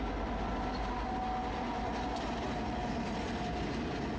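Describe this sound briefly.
Multi-unit diesel-electric freight locomotives passing close by, their engines rumbling with a whine that drops in pitch as they go by. The freight cars follow, rolling past with the clatter of wheels over the rail joints.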